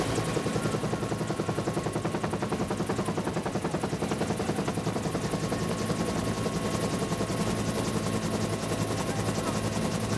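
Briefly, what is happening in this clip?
Bell UH-1 Huey helicopter in flight, heard from inside its cabin with the doors open: steady, loud rotor and engine noise with a thin high whine running over it.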